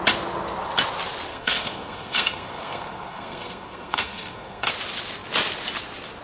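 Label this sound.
branches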